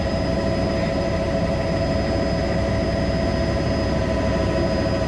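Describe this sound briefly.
Helicopter heard from inside the cabin: a steady engine drone with several constant high whining tones.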